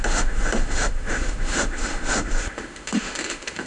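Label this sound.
bow saw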